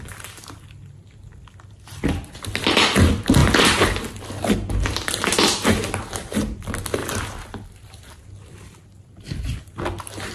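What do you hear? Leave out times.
Hands squeezing, kneading and stretching a large mass of glossy slime mixed with clay, giving dense runs of sticky pops and clicks.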